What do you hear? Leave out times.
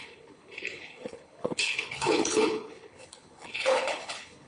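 Metal pots and utensils being handled: intermittent knocks, clinks and scrapes.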